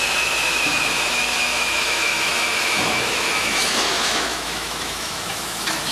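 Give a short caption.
Steady hissing workshop noise in a metal-plating shop.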